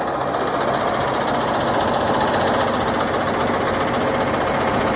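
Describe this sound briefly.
Shuttle bus's Cummins 6.7 diesel engine idling, heard close up from under the bus.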